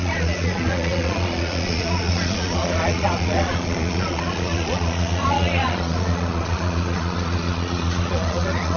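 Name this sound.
engine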